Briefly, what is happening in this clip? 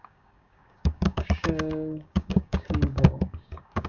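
Computer keyboard typing in two quick bursts of keystrokes.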